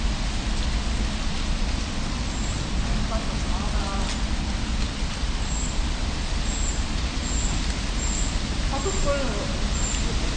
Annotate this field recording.
dry leaves flying and slowly descending on soft autumn carpet, wind, passers-by walking above